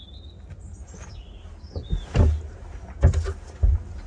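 A small bird chirping in short, wavering high phrases, followed by three dull thumps.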